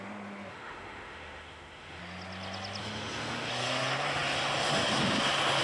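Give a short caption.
Race car engine revving up and down through gear changes as the car approaches, passes close and pulls away on a loose dirt track.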